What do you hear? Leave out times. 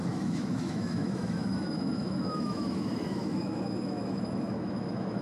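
Modern articulated low-floor tram passing close by on curved track, its wheels squealing on the curve with a long high whine and a slowly falling tone over the rumble of the running gear.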